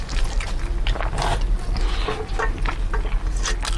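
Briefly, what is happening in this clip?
A man chewing mouthfuls of rice and black chickpea curry eaten by hand: a steady run of many short mouth clicks and smacks, over a constant low hum.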